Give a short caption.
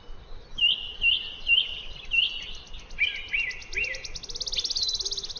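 Wild birds chirping in repeated phrases of quick notes, with a higher buzzy trill and a lower wavering call underneath.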